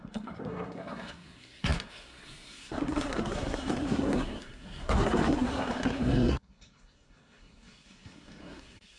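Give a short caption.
Mountain bike riding over a dirt and rocky trail: tyres crunching on gravel and leaf litter, the bike rattling over bumps with sharp knocks and clicks.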